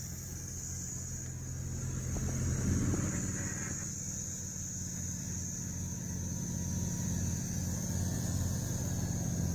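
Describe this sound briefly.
Norwood portable bandsaw mill running: its small gas engine drives the band blade through a log while the saw head is cranked along the track, with a steady high whine over the engine.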